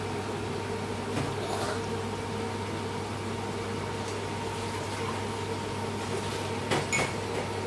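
Potato and red lentil pakoras deep-frying in a pan of hot oil, sizzling steadily over a constant low hum. A faint knock about a second in and two sharp clicks about six and a half seconds in.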